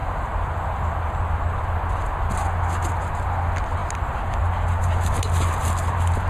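Wind rumbling on the microphone of an outdoor handheld recording, with a few soft clicks and thuds scattered through the middle.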